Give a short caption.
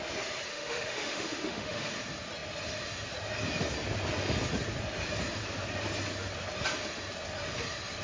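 Freight train of ethanol tank cars rolling past at track side: a steady rumble of wheels on rail, with irregular knocks as the wheels cross rail joints and a faint steady wheel squeal.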